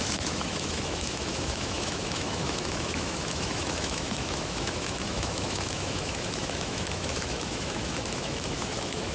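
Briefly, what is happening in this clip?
Heavy rain mixed with hail pouring down in a steady rush.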